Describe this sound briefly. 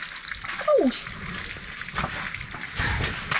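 Handling noises: rustling and knocks as a canvas tent flap and plastic floor sheet are moved.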